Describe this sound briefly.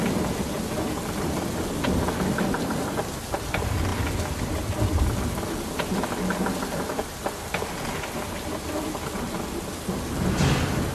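Rainstorm.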